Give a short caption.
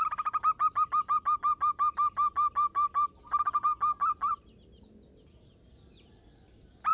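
Zebra dove (perkutut) singing.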